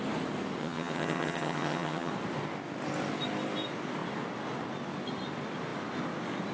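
Steady road traffic noise: cars and other vehicles running past on a busy road, an even rush with faint engine hum.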